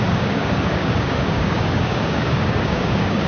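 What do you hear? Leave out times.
Hose fibre-braiding machines running on a production line: a steady, dense mechanical din that holds at the same level throughout.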